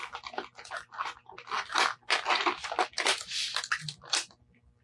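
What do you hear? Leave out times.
Clear packing tape and plastic packaging crackling and snapping as a plastic toy playset is unpacked and handled: an irregular run of crinkles and sharp clicks.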